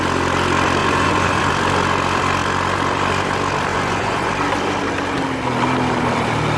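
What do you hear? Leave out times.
Motorbike engine running on the move.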